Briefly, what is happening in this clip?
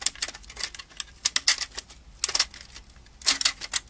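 Irregular sharp metallic clicks and clinks, several in quick clusters, from a thin steel exhaust manifold gasket being handled against the exhaust studs on the cylinder head.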